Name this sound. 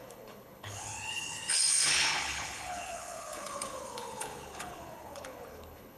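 chain saw sharpener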